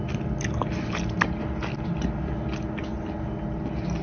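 A person chewing a mouthful of spaghetti close to the microphone: faint, wet mouth clicks and smacks, one slightly louder about one and a half seconds in.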